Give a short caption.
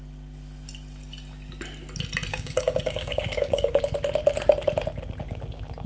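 Beer poured from a can into a tilted glass.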